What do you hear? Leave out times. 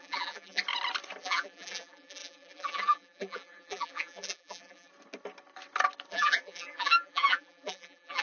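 A paper template and fabric epaulette being handled and pressed with the fingers: irregular short rustles and crinkles of paper, with a few small sharp clicks.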